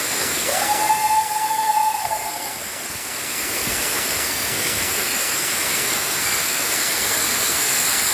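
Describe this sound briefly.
Waterfall: a steady rush of water falling over sandstone ledges into a pool.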